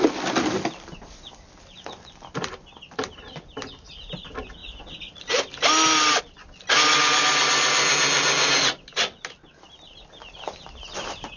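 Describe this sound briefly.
Cordless drill driving screws into wood in four short runs of motor whine.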